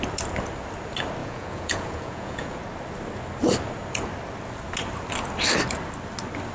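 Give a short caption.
Close-miked eating sounds of a man eating with his hands.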